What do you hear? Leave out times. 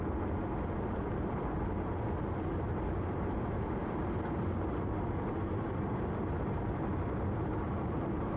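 Steady road and engine noise inside a moving car's cabin, the car cruising along an open highway with an even, unchanging drone.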